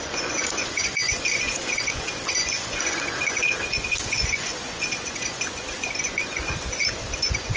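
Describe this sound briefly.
Small bells on hare hounds' collars jingling irregularly and continuously as the dogs move through the grass tracking scent, with a few low thumps.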